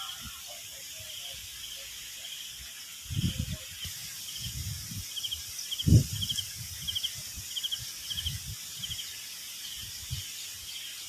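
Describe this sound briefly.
Open-field outdoor ambience.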